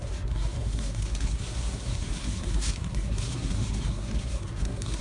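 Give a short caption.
Car cabin noise while driving: a steady low drone of the engine and tyres on the road.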